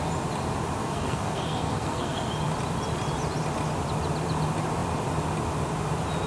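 Steady low outdoor rumble, with a few faint, short high-pitched bird chirps and whistles scattered through it.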